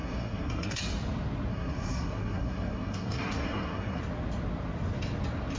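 Small metal clicks and ticks, with one sharp clink about a second in, as 5/16 bolts and nuts are fitted by hand into the nose piece of a steel drum cradle frame. A steady low background hum runs underneath.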